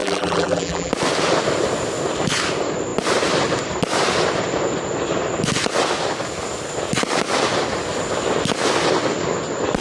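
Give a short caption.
Consumer aerial fireworks firing shot after shot.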